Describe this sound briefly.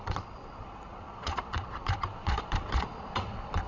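Typing on a computer keyboard: quick runs of key presses.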